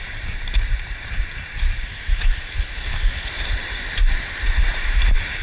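Footsteps crunching on a pebble-and-sand beach, about one or two a second, with wind buffeting the microphone and a steady hiss of small waves breaking on the shore.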